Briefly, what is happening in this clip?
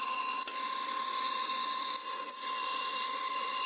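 Hand-held gas torch on a yellow MAP-type fuel cylinder burning with a steady hiss and a high whistling tone, heating the copper suction-pipe joint at a fridge compressor to desolder it.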